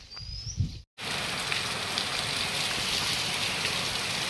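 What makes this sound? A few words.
rain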